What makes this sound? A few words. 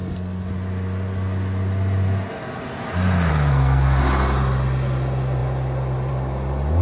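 vehicle engine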